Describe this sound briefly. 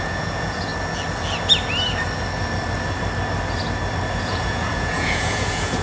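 Birds chirping.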